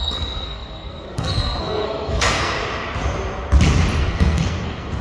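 Pickup basketball in a gym: a ball thuds loudly twice, about two and three and a half seconds in, over short squeaks of sneakers on the court and voices echoing in the hall.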